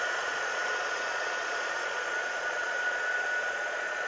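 Handheld heat gun running steadily: a hiss of blown air with a constant high whine from its fan motor.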